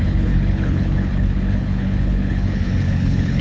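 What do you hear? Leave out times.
Massey Ferguson compact tractor's engine running steadily.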